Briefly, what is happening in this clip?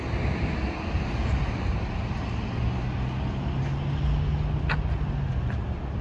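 Road traffic: a steady rumble of passing cars and buses.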